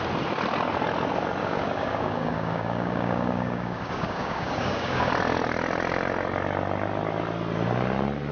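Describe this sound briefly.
DAF CF410 truck's six-cylinder diesel through a straight-piped (open) exhaust, pulling hard.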